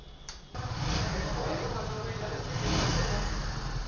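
Kawasaki W175's air-cooled 177 cc single-cylinder engine running with a steady low rumble that comes in suddenly about a second in and grows a little louder toward the end.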